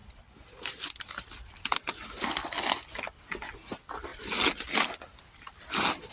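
Dry grass and bramble stems crackling and rustling in irregular bursts as someone pushes through them.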